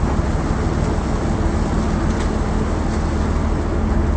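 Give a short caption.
Grab dredger's crane machinery running steadily, a low mechanical drone, as the clamshell grab bucket is hoisted out of the water and swung over the barge.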